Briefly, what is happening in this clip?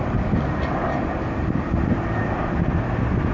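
Steady low jet-engine rumble of a four-engine Boeing 747-400 at takeoff thrust on its takeoff roll.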